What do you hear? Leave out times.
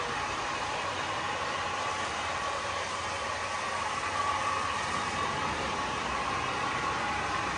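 WashBot Transformer 3XM in-bay automatic car wash running its soft-touch cycle: a spinning cloth brush and cloth curtain working over the car amid water spray, with a steady machine hum.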